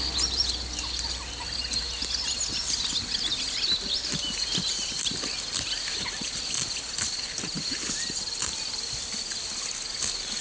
Soundscapes > Nature
Moutons Chateau Matin
2 sheeps and 2 lambs walking and grazing in a little field in the morning, in the village of Chateau, Bourgogne, France. Crickets and many birds. Neighbours making car noises, before their children go to school. Some distant car. At 1/2 of the recording, one of the sheeps gets really close to the microphones. Recorded on may 26th 2025, 2xEM272 microphones in ~1m wide AB stereo.
grass, village, grazing, lamb